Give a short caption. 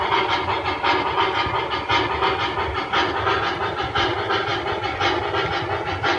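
HO-scale model train running: the MTH Union Pacific 4-12-2's onboard sound system chuffing out simulated steam exhaust from its speaker, with the cattle cars' wheels clicking along the track.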